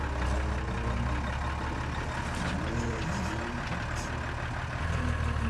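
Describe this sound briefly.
Diesel engine of a Unimog trial truck running under load as it crawls over stone blocks: a steady low drone that eases off briefly a couple of times.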